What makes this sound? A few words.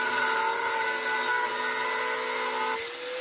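power tool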